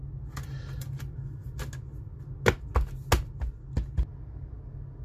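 Hands handling a Dell Latitude 7390 2-in-1 laptop's unscrewed bottom cover and chassis, giving a scattering of sharp clicks and taps. The loudest comes about two and a half seconds in, and they stop a little before the end. A steady low hum runs underneath.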